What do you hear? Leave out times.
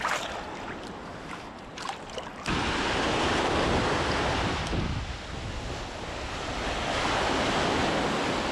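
Sea water sloshing and splashing around a camera held at the surface. After a sudden change, small surf breaks on the beach with wind buffeting the microphone.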